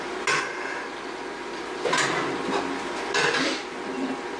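Spoon and crockery clatter as rice is scooped from an electric rice cooker into a ceramic bowl and the cooker's lid is shut: three sharp knocks, the loudest about three and a half seconds in.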